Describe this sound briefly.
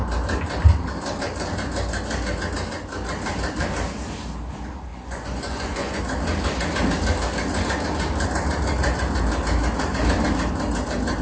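Rabbit drinking from a cage-mounted water bottle, its tongue working the drinking nozzle in a fast, even run of clicks.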